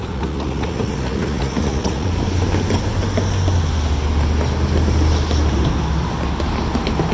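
City street traffic: the low engine rumble of a passing vehicle swells about one and a half seconds in and fades near the end, over steady road noise.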